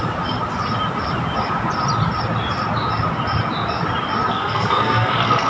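Outdoor ambience among trees: short high chirps repeating evenly about three times a second over a steady hum and low background rumble.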